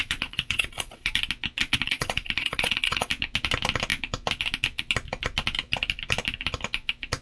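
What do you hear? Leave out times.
Fast, continuous typing on an MKC75 gasket-mounted mechanical keyboard filled with foam, fitted with Kailh Cream linear switches and doubleshot ABS keycaps: a dense, unbroken stream of keystrokes.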